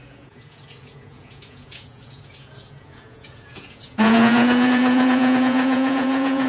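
Electric blender motor switched on about three and a half seconds in, winding up briefly in pitch and then running at a steady high speed, blending banana and sugar for a banana shake; it cuts off suddenly. Faint clicks of handling come before it.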